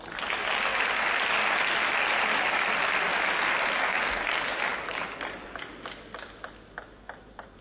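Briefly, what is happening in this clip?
Table tennis rally.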